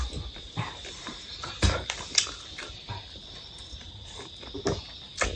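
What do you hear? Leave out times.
Eating sounds: a few short slurps and clinks as chicken soup is sipped from a stainless steel bowl.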